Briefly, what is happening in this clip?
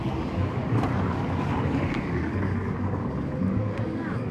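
Busy city street ambience: steady traffic noise with voices of people nearby.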